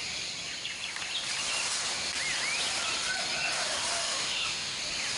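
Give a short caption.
Outdoor ambience of birds chirping.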